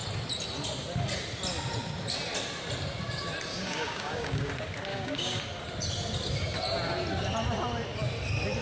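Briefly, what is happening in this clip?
Basketball game on a hardwood gym floor: a ball bouncing, sneakers squeaking and players' feet hitting the court, with players calling out.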